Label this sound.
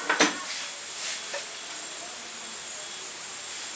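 pliers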